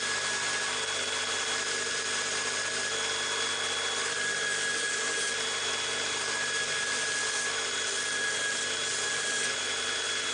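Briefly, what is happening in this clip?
A handheld power tool grinding the steel pommel block clamped in a vise, a loud scraping hiss.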